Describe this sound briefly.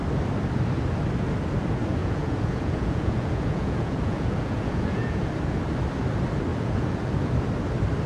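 Flowing water rushing steadily, an even, unbroken noise with a deep, full body.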